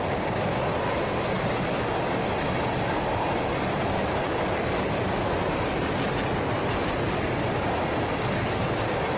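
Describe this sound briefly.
Empty ethanol tank cars of a freight train rolling past at speed: a loud, steady clatter and rumble of steel wheels on the rails.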